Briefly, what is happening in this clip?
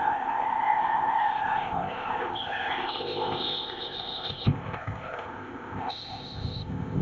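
Voices of players and spectators at an outdoor football game, with three long, high whistle blasts from officials' whistles.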